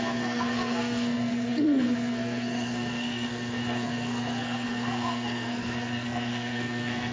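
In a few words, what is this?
washing machine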